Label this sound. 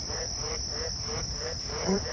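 insects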